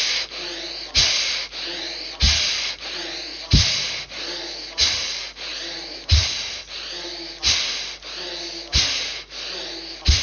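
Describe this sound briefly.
A person's forceful, rhythmic pranayama breathing close to the microphone.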